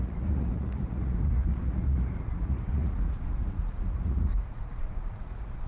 DaJia Riverside Park, Taipei City - walking in the Park
walking in the Park, Pedestrian, Traffic Sound, A lot of people riding bicycles through, Fountain
Binaural recordings, ( Proposal to turn up the volume )
Zoom H4n+ Soundman OKM II
Taipei City, Taiwan, 16 February 2014